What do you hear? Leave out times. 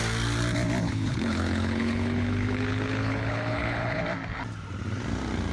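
Royal Enfield 650 parallel-twin motorcycles accelerating along the road, the engine note rising in pitch again and again as the bikes pull through the gears. There are several separate runs, with abrupt breaks between them.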